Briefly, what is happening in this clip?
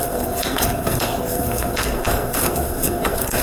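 Tarot deck being shuffled by hand.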